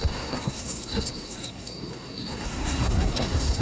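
Footsteps on a hard floor, a few scattered steps that bunch up and get louder near the end, over crickets chirping steadily in the background.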